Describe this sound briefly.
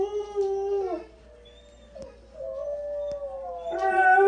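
Dog howling: two long, drawn-out howls with a short pause between.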